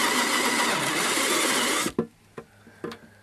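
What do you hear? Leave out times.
Ryobi 18V cordless drill spinning a step bit through the plastic lid of a dry box, opening the hole one step wider.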